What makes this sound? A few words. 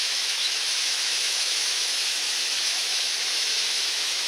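ambient noise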